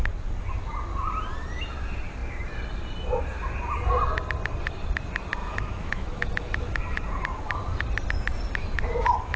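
Outdoor ambience: a steady low rumble like wind on the microphone, with irregular runs of sharp clicks and a few short whistling calls.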